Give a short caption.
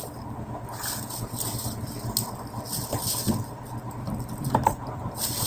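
Background noise of a desktop recording microphone: a steady low electrical hum with hiss, and a few scattered faint clicks and rustles.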